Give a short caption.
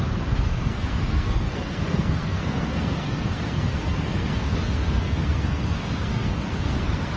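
Steady wind blowing, with low rumbling from the wind on the microphone.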